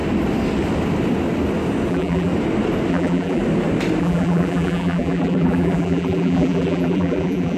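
New York City subway car running through a tunnel, heard from inside: a steady rumble of wheels on rail, with a single faint click about three and a half seconds in.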